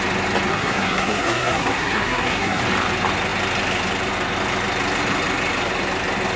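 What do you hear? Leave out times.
Hydrema 912ES articulated dump truck's diesel engine running steadily as it manoeuvres onto the rails for hi-rail mode.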